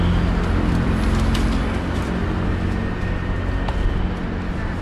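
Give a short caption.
Road traffic.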